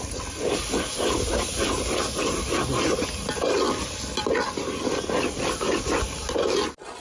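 Metal spatula stirring thick mutton curry in a large metal pot, in repeated scraping strokes that click against the pot, with the masala sizzling. The sound cuts off suddenly near the end.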